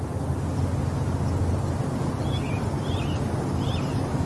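Steady low outdoor background rumble with three short bird chirps between about two and a half and four seconds in.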